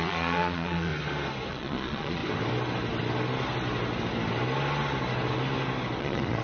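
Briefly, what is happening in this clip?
A vintage AMF Ski Daddler snowmobile's single-cylinder two-stroke engine.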